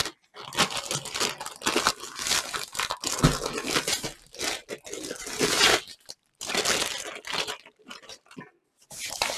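Rolled diamond painting canvas being handled and unrolled: its plastic cover film and paper backing crinkling and rustling in irregular bursts with short pauses.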